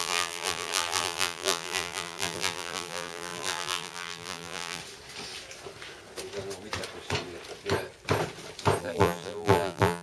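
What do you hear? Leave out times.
Stiff brown kraft paper being rolled and pressed by hand into a tube on a tabletop: irregular rustling and crackling with frequent small taps and knocks.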